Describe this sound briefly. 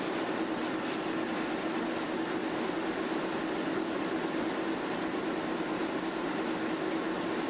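Diesel locomotive running as the train rolls along the track, heard from the locomotive's outside walkway: a steady engine hum over the noise of wheels on rail.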